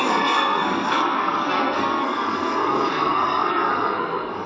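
Engine noise from an American Airlines Boeing 737-800's twin turbofans at climb thrust just after takeoff. It is a steady, loud jet rush that eases off slightly near the end as the plane climbs away.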